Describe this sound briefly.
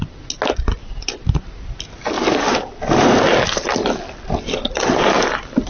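A bar of soap being shaved with a blade and its shavings crumbled between the fingers. It gives a run of crisp crackles and snaps.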